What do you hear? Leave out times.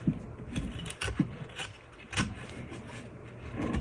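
Carving knife cutting into a very hard wooden stick: faint scraping with a handful of short, sharp clicks as slivers of wood break away.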